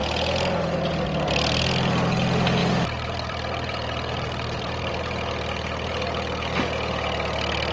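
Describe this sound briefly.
Farmall H tractor's four-cylinder engine running.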